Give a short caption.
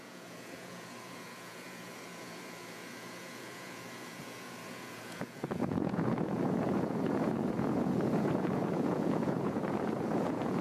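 Guardian 4-ton central air conditioner's outdoor condensing unit running: the condenser fan blowing air and the Bristol compressor humming steadily, with a few steady tones in the hum.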